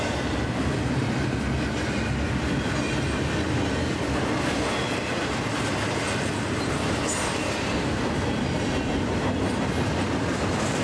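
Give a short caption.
Double-stack container well cars of a freight train rolling past at about 44 mph. Steel wheels on the rails make a steady, loud rumble.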